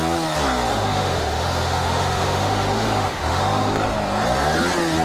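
Yamaha R15 V3's 155 cc single-cylinder engine revving hard as the sportbike is ridden at a dirt jump. Its pitch falls and rises several times, with a brief drop about three seconds in.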